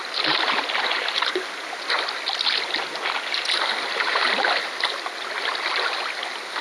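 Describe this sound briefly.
Kayak paddle blades dipping and splashing in irregular strokes over a steady rush of river water.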